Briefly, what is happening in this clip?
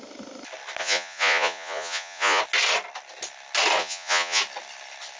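Steel bar clamps being taken off a glue-up and dropped onto a pile on the workbench.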